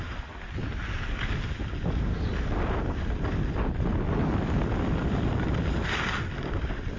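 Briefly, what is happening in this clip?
Wind rushing and buffeting over the microphone during a fast run down a snowy slope, with the hiss of sliding over the snow.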